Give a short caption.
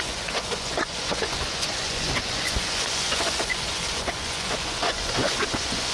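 Cubed beef searing in hot oil in a nonstick frying pan: a steady sizzle with scattered pops and crackles.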